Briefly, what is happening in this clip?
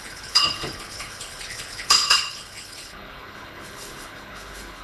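Metal fork clinking against a ceramic bowl while beating eggs.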